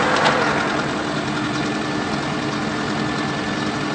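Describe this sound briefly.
Metal lathe running with a steady mechanical hum and whine.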